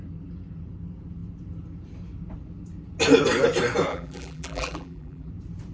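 A man coughing: one loud, harsh cough a little past halfway, followed by two smaller coughs.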